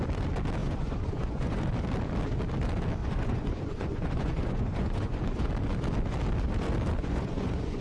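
Loud, steady wind buffeting the microphone at an open train window, over the rumble of the train running at speed along the track.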